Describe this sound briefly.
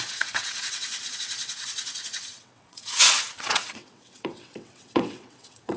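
Household handling sounds: scattered knocks and clicks, with two spells of steady hiss that start and stop abruptly.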